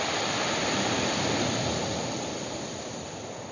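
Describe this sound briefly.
Storm surf breaking on a pebble beach.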